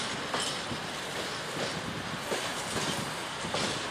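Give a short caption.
Electric-hauled container freight train rolling past.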